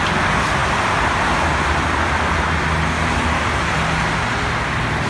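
Fans of a stainless-steel ultrasonic fogger running with a steady whir and a low hum.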